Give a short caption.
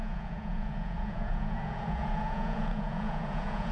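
Audi car driving along a snow-packed ice track: steady engine and tyre noise over a heavy, uneven rumble.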